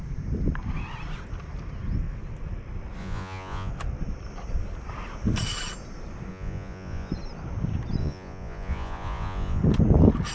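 Wind buffeting an outdoor camera microphone in a steady low rumble, with scattered clicks and a couple of brief louder knocks or rustles from handling gear.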